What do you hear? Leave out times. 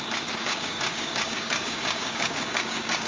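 Combination buckle-and-knife paper folding machine running, sheets feeding through with a rapid, even mechanical clatter.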